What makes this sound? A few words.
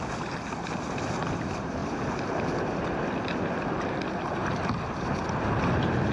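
wind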